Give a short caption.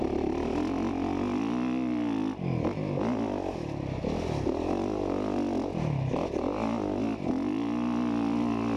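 Motocross dirt bike engine under hard riding, revving up and falling back again and again as the throttle opens and closes.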